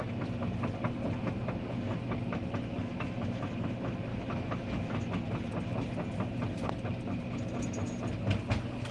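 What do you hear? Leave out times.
Kobelco SK200 excavator's diesel engine running steadily under load, heard from inside the cab, with frequent small rattles and clicks from the machine as it carries a large boulder in its bucket.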